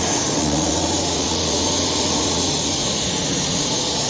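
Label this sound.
crane engine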